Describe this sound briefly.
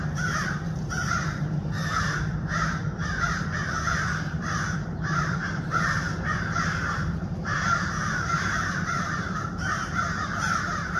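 A dense, continuous run of harsh calls, almost without pause.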